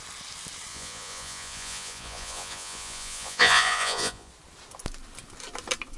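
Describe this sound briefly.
Soft, steady sizzling of food cooking in a pan over a wood fire.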